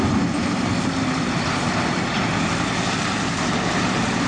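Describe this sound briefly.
Large Caterpillar diesel engines of a 992G wheel loader and a 777C haul truck running loud and steady under load, with a faint high whine wavering in pitch.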